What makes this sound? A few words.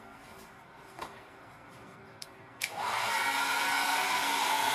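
hair dryer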